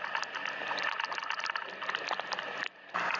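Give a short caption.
A Honda motorbike riding through heavy rain: a steady hiss of tyres and spray on the wet road, many sharp raindrop taps on the camera, and the small engine running, its pitch falling and rising as the bike slows and speeds up.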